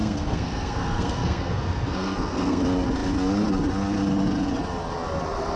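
Yamaha YZ250 single-cylinder two-stroke dirt bike engine running under throttle at speed, its pitch stepping up and down as the rider works the throttle.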